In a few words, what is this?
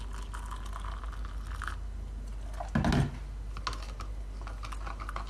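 spoon stirring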